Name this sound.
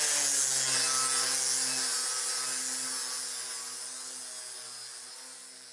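angle grinder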